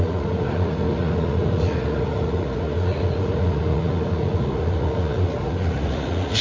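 Steady hum of an M7 railcar, heard from inside its restroom, with faint clicks as the plastic toilet seat is lifted. About six and a half seconds in, a loud hiss starts and lasts about a second: water spraying into the stainless steel toilet bowl as it flushes.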